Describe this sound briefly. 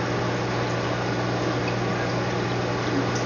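Home reef aquarium running: a steady wash of trickling, splashing circulating water over a constant low hum from the tank's equipment.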